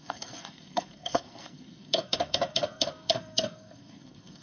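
A metal spoon scraping and clinking against a small stainless-steel saucepan while stirring frying potatoes. There are scattered clicks, then a quick run of about eight taps in the middle that leave the pot ringing, over a faint sizzle.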